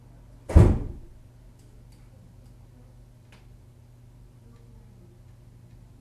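A single loud thump less than a second in, dying away quickly, followed by a few faint light clicks over low room hum.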